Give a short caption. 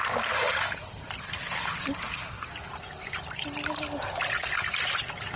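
Hands splashing and sloshing through shallow puddle water, with water trickling and dripping.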